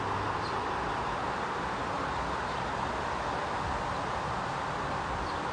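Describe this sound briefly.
Amtrak Acela trainset running away down the track.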